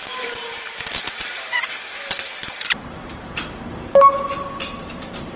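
Small plastic clicks and knocks of plastic model-kit parts being handled and pressed together, with one sharp click and a brief ringing tone about four seconds in.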